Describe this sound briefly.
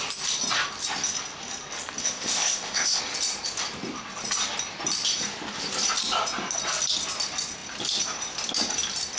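A beagle and a wire-haired terrier puppy wrestling, with whimpers and yips in irregular short bursts.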